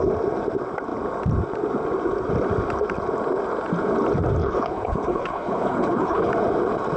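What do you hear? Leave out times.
Underwater sound: water rushing and gurgling past the microphone with a steady muffled drone, irregular low thumps and scattered faint clicks.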